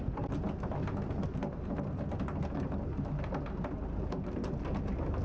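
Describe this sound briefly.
Dense, steady crackling noise over a constant low rumble, the ambient sound aboard a boat at sea.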